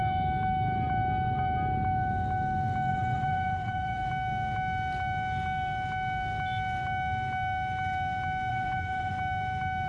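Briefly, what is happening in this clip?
Railway level-crossing warning alarm sounding one steady high tone, held unchanged over the low rumble of idling motorcycles and cars waiting at the closed barrier.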